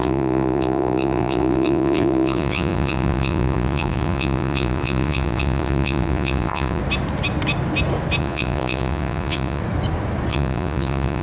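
Small birds chirping over and over in short high notes above a low steady rumble. A humming drone sounds at first and stops about two and a half seconds in, and there is one sharp click about seven seconds in.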